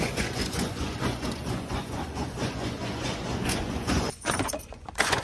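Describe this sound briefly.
Loaded metal shopping cart rattling and clattering as it is pushed along a hard store floor.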